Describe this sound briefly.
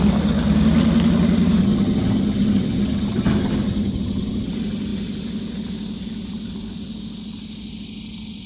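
A vehicle engine running as it drives away down a gravel road, its steady low note fading out.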